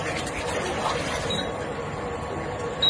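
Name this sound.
induction cooktop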